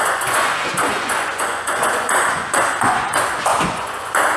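Table tennis rally: the plastic ball clicks sharply off the bats and the table, two to three hits a second.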